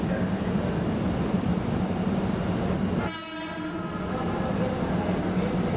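A train horn gives one short blast lasting under a second, about three seconds in, over the steady low hum of a train standing at the platform.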